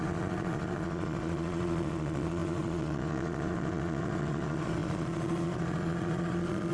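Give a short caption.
Challenger ultralight aircraft's engine and propeller running steadily at cruise, a constant drone.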